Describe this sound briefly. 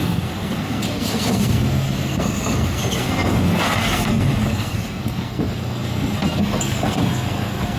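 Mercedes-Benz Econic refuse lorry with a Terberg Olympus body running steadily while its rear bin lift tips blue recycling wheelie bins, with repeated knocks and clatter from the bins and the recycling dropping into the hopper.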